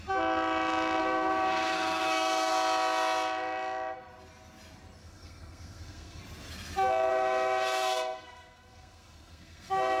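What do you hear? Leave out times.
Diesel locomotive horn on the leading EMD MP15DC switcher, several notes sounding together, blowing the grade-crossing signal: long, long, short, long.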